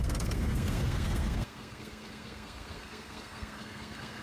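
Car cabin rumble from driving on a dirt road, with some crackles over the low rumble, cut off abruptly after under two seconds. Then a faint steady low hum.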